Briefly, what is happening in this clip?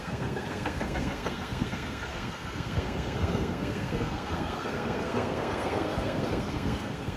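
Freight train of sliding-wall wagons rolling past: a steady rumble of steel wheels on rail.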